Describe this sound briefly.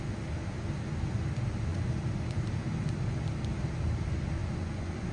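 Steady engine and airflow drone inside the cabin of a Boeing 777-200ER, with a constant hum over a low rumble.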